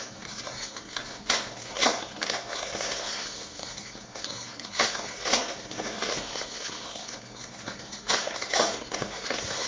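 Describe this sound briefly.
Topps Chrome trading cards handled and sorted by hand: irregular sharp clicks and taps as cards are flicked and set down, over a steady crinkly rustle.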